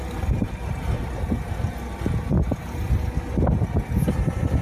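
Wind buffeting the microphone in irregular low thumps, four of them standing out, over a steady low rumble.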